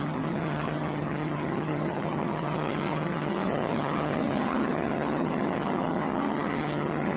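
Engines of a pack of single-seater racing cars revving hard together as the field accelerates away from the start, several engine notes overlapping and rising in pitch.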